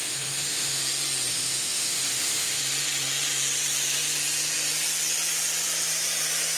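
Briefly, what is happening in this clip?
John Deere Super Farm class pulling tractor's turbocharged diesel running hard under load on a pull.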